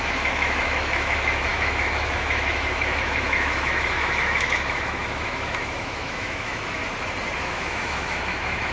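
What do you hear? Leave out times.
Fire truck's diesel engine idling steadily, a deep, even low rumble.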